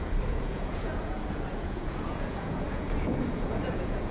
Maxvorstadt, Munich - in the Corner
walking out of the subway station, Sound from road construction